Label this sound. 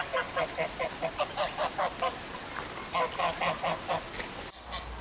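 goose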